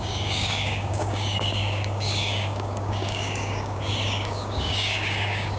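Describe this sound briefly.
Footsteps on grass.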